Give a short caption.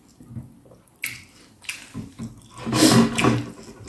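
A person eating by hand: chewing and smacking her lips over fried rice and tomato, with scattered small wet clicks and a few louder mouth sounds.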